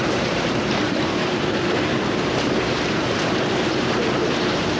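Wind and sea waves washing around a pier, an even rushing noise, with a faint steady low hum underneath.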